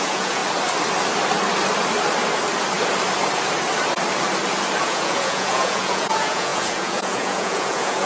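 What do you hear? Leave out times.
Steady, even rushing noise like wind or water, with a faint low hum underneath.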